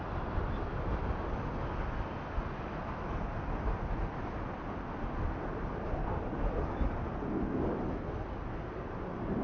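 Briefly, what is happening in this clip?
Twin-engine jet airliner at takeoff thrust during its takeoff roll and lift-off: a steady rush of jet engine noise.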